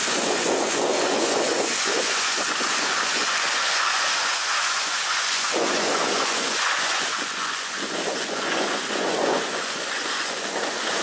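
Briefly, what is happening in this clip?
Skis sliding and scraping over packed snow, with wind rushing on the microphone of a skier moving downhill.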